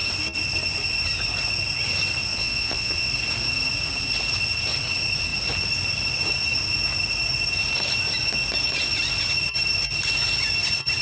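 Steady high-pitched insect drone held on one unchanging pitch, over a low rumble, with a few faint clicks scattered through.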